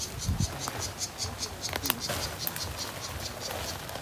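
Insects chirping in a steady, even rhythm of about four to five high pulses a second, with a faint knock or two beneath.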